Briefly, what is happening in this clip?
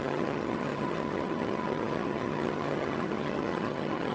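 Kawasaki R143 subway car running on the track, heard from inside the car: a steady rumble and rush of wheels on rail.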